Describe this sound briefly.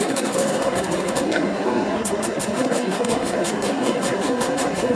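Pastel pencil scratching across paper in short, repeated hatching strokes, at times in quick runs.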